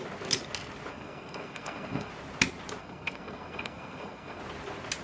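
A few scattered small sharp clicks and taps of plastic and metal parts as a partly disassembled Canon PowerShot S2 IS camera is handled and pried apart, the loudest about two and a half seconds in.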